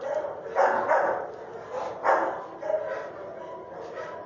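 A dog barking: a few loud, short barks, the loudest about a second in and just after two seconds, over a constant background din.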